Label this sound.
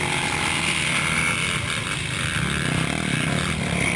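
motorcycle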